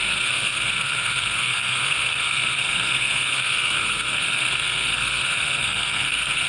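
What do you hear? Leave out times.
Sikorsky HH-60 Pave Hawk helicopter in flight, heard from a camera mounted on the outside of the aircraft: a steady, hissy rush of airflow and engine noise with no distinct rotor beat.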